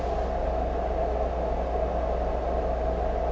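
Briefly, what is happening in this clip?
Steady droning hum with a low buzz under it, unchanging throughout.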